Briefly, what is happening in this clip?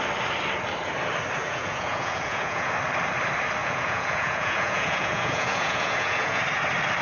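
John Deere S680 combine harvester running while harvesting corn, with a tractor and grain cart working alongside.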